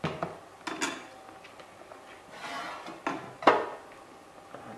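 A metal spoon and a plastic spatula knocking and scraping against a plastic mixing bowl while cake batter is scraped out into a loaf tin: a handful of sharp knocks, the loudest about three quarters of the way through, with a short scrape between them.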